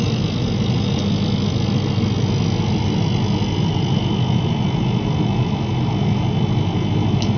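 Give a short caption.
Small ultrasonic cleaner running: a steady low buzzing hum with a hiss over it and a few faint ticks.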